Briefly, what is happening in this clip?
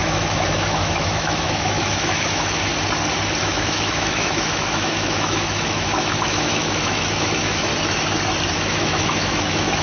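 Water bubbling and trickling in an aerated koi quarantine tub.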